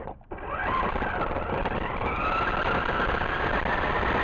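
RC car's motor and drivetrain whining as the car pulls away about half a second in, the pitch rising and then holding steady at speed. Loud and close, heard from the camera riding on the car.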